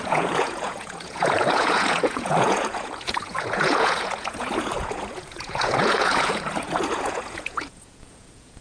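Double-bladed paddle strokes from an inflatable kayak, the blades splashing and swishing through calm water about once every two seconds. The strokes stop near the end.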